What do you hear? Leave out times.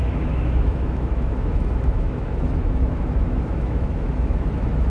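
Steady low rumble of road and engine noise inside a 1-ton refrigerated truck's cab at highway speed.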